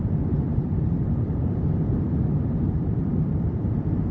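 Steady low engine and airflow roar inside the cabin of an Airbus A321 climbing after takeoff, heard from a window seat over the wing.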